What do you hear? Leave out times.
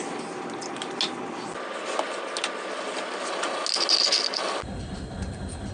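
Small clicks and metal-on-metal rattles as a 2-cup Bialetti Brikka moka pot is handled and its aluminium upper chamber is fitted onto the base.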